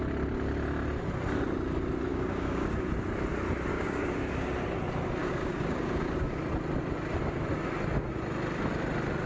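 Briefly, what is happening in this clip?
Motorcycle engine running steadily while riding at cruising speed, heard from the rider's seat with road and wind noise.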